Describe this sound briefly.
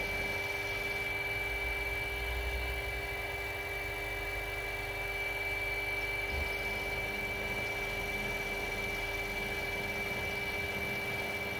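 Mini milling machine running with a steady high whine from the spindle drive while an end mill cuts an arc in metal plate, with a low, uneven rumble from the cut and the turning rotary table.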